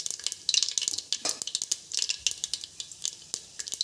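Whole spices (mustard seeds, bay leaves, cinnamon and cloves) frying in hot oil in a pressure cooker: irregular crackling and popping, many sharp pops a second.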